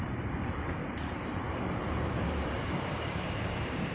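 Steady outdoor ambient noise, a low rumble under a hiss, with a faint click about half a second in.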